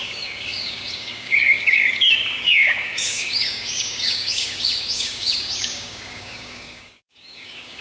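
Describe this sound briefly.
Small birds chirping and twittering in repeated bursts of quick, high notes, over a faint steady hum.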